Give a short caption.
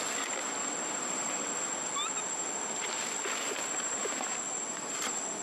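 Insects droning with one steady high-pitched tone, over a faint outdoor hiss.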